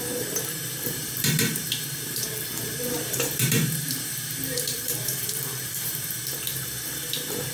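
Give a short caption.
Water tap running steadily into a bathroom sink.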